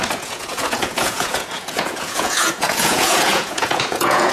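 Brown kraft-paper wrapping being slit and torn open by hand, a dense crinkling rustle of paper with louder swells about three and four seconds in.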